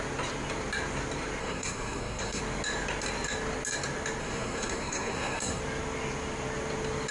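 Eating utensils clinking against a plate in irregular sharp taps while eating, over a faint steady hum.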